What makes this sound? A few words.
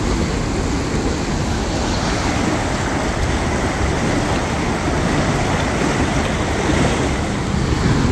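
ambient noise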